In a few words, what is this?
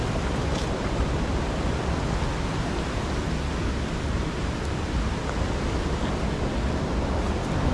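stream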